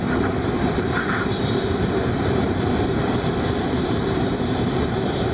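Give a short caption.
Steady running noise of a Hokuriku Shinkansen train at speed, heard from inside the passenger cabin.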